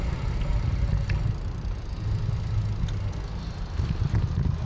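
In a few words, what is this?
wind noise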